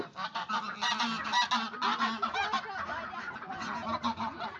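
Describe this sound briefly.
A mixed flock of domestic poultry (ducks, geese, turkeys and guinea fowl) calling all at once at feeding time, many overlapping calls and squawks.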